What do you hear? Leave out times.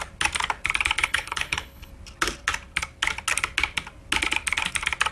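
Quick, irregular clicking like typing on a keyboard, in runs of clicks with short pauses between them.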